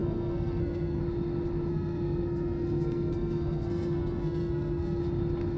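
Airliner cabin noise while taxiing to the gate after landing: the engines run with a steady hum and a low rumble that hold constant throughout.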